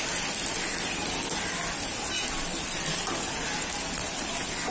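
Rice-flour fritters deep-frying in hot oil, a steady sizzle, with a few light clicks as a metal spoon and wire skimmer move them in the pan.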